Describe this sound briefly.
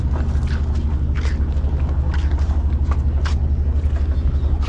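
A large engine running steadily with a low, even throb, with scattered light clicks over it.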